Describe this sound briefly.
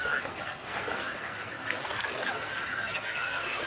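A flock of water birds calling, with many short overlapping calls over a steady background hiss.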